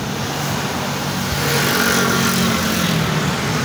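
A motor vehicle passing close by, its engine and road noise swelling about two seconds in.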